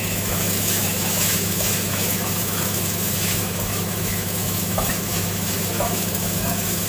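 Microwave oven running: a steady hum with an even hiss from its fan.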